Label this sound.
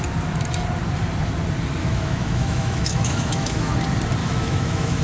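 car engine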